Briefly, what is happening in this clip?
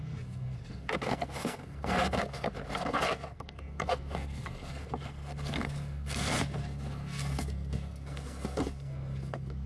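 Hands handling plastic bottles, a screw-top plastic jar and a plastic sack while tipping bait powder into a plastic basin.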